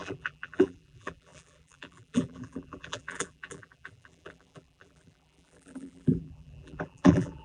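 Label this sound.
floor jack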